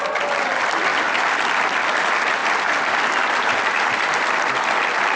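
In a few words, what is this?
applause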